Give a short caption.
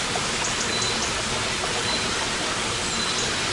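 A small forest brook running and trickling steadily over rocks.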